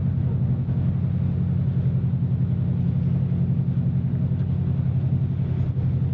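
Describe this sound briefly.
Marine engine running steadily underway: an even, low drone holding a few fixed pitches, with the hiss of water and wash beneath it.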